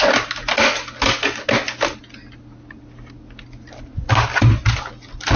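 Plastic VHS cassettes and their sleeves being handled: a run of quick clicks and rustles, then a few dull knocks about four and a half seconds in and once more near the end.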